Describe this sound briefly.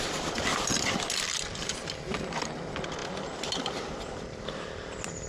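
Hands rummaging in a fabric tackle backpack: rustling of the bag and its contents, with a few sharp clicks and knocks as things inside are handled.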